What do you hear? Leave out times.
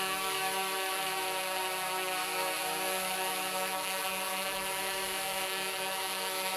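Tarot X8 coaxial octocopter's eight electric motors and DJI 1552 propellers humming in flight, the pitch wavering as the motor speeds shift while it manoeuvres.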